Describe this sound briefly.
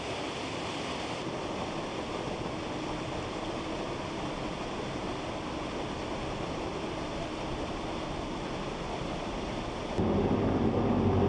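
Steady rushing hiss of falling water.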